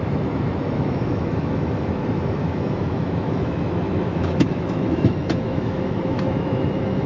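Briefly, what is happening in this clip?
Steady cockpit noise of an Embraer Phenom 100 light jet on approach: airflow and the hum of its twin turbofans.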